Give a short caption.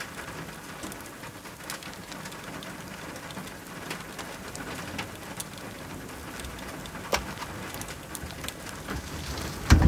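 Freezing rain falling steadily, with many separate drips tapping on surfaces.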